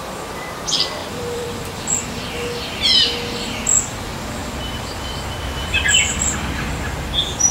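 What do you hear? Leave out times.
Wild birds chirping and calling.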